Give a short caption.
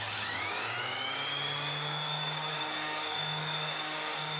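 A few handling clicks.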